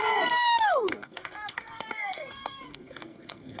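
A spectator's long, high-pitched cheering shout, held for about a second. Then come scattered hand claps and faint, distant voices.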